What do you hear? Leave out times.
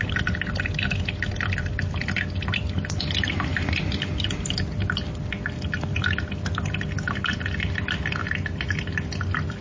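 Small vivarium waterfall: water trickling and dripping over wood and stones into a shallow pool, a continuous irregular patter of small splashes. A faint steady hum runs underneath.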